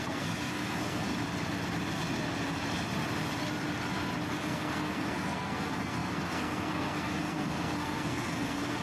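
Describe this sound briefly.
Caterpillar 992G wheel loader's large V8 diesel engine working hard through a loading cycle.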